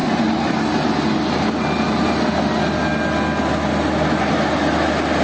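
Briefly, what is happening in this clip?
Passenger train coaches rolling past on the rails, a steady rumble of wheels on track with a low hum.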